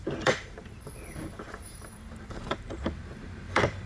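Handling noise: a few sharp clicks and knocks, with louder ones about half a second in and near the end, from things being fumbled at close range to the phone's microphone.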